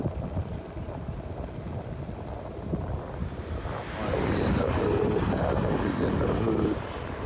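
Wind buffeting the microphone as the camera moves along outdoors, a low rumble that grows louder about halfway through.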